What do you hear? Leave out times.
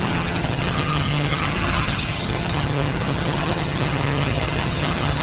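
Town street traffic.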